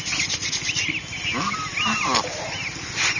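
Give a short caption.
Small birds chirping over and over.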